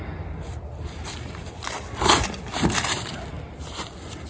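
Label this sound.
footsteps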